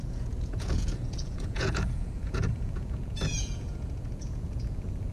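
An eastern gray squirrel pulling a slice of toast off a stack and scrambling away, making a few sharp scrapes and knocks. A short high call falls in pitch about three and a half seconds in, over a steady low outdoor rumble.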